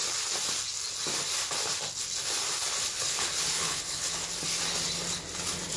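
Rustling and light clicking of hands rummaging through a box of CDs, with packaging crinkling.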